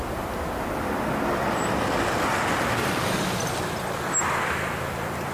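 Range Rover SUV driving along a road, its engine and tyre noise swelling to its loudest about halfway through and then easing slightly.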